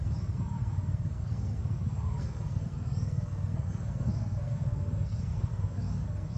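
A bird repeating a short rising chirp, roughly one a second, over a steady high-pitched whine and a low outdoor rumble.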